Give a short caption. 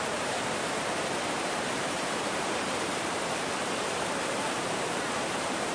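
Rhine Falls: the river's heavy white water pouring over the rocks, a loud, steady rushing noise.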